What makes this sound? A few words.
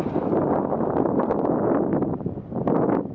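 wind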